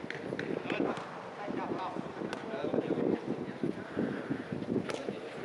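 Football players' shouts and calls across the pitch, with a few sharp ball kicks scattered through.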